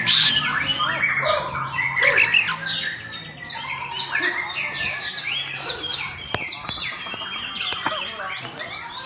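Several caged white-rumped shamas (murai batu) singing over one another, a dense mix of whistled phrases and sharp chirps. A single sharp click comes about six and a half seconds in.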